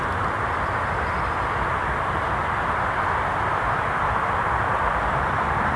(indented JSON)
{
  "title": "Contención Island Day 9 outer southwest - Walking to the sounds of Contención Island Day 9 Wednesday January 13th",
  "date": "2021-01-13 07:47:00",
  "description": "The Drive Moor Place Woodlands Oaklands Avenue Oaklands Grandstand Road High Street Moor Crescent The Drive\nA flock of 20 Golden Plovers fly\nlooping\ncircling\nI lose them as they fly over my head",
  "latitude": "54.99",
  "longitude": "-1.63",
  "altitude": "71",
  "timezone": "Europe/London"
}